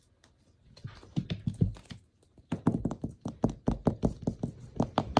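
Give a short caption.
Knocks, thunks and runs of fast clicking from an electric flying-bird cat toy as a kitten bats and grabs the bird on a wooden floor.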